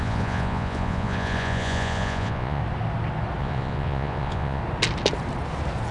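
Two sharp clicks about five seconds in, a quarter second apart, the second with a short ring: a short putt tapped with a putter and the golf ball dropping into the cup. Under them runs a steady low outdoor rumble.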